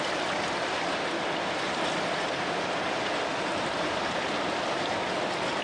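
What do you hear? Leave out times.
Mountain stream rushing in a steady, even flow, with a few faint clicks of a fork against a frying pan.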